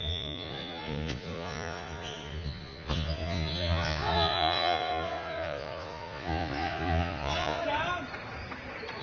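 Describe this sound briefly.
Volleyball play in a large gymnasium: players' voices and calls echoing in the hall, sneakers squeaking on the hardwood court several times, and the sharp thuds of the ball being struck and hitting the floor.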